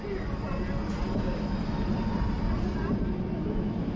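Roller coaster train rolling slowly along the track out of the station, a steady rumble that builds a little, with faint voices of riders and onlookers over it.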